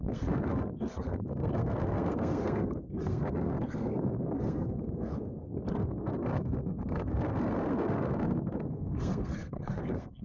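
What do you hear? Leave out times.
Wind blowing across the microphone in loud, uneven gusts.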